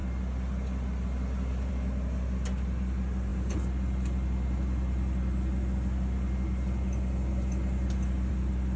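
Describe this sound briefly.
A Caterpillar 320DL excavator's six-cylinder diesel engine runs at a steady speed with a deep, even hum and the cooling fan turning.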